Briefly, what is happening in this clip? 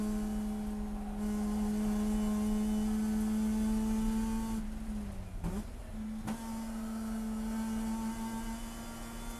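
Race car engine heard from inside the cockpit at full throttle, its pitch climbing steadily through each gear.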